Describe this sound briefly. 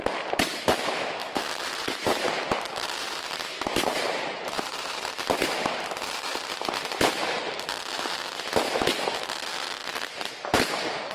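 Fireworks going off in quick succession: a dense, continuous run of sharp bangs and crackling.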